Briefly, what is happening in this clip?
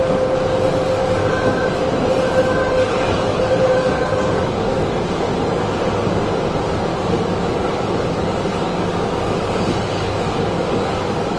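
Tram running along its track, heard from inside the car: a steady rumble of wheels on rails and running gear.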